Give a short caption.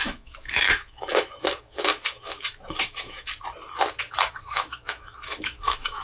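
Close-up chewing and biting on a bone-in piece of chicken, with irregular wet mouth sounds and crunches.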